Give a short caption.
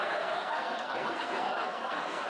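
Audience laughing together after a punchline, a sustained wave of laughter that starts at once and holds steady.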